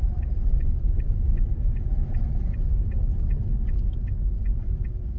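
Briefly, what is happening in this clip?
Inside a car moving slowly through town.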